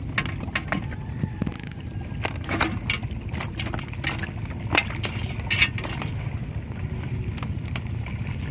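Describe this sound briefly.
Bamboo fish trap being handled.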